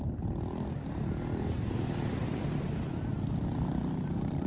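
Racing speedboat engines running together in a steady drone carried across the water.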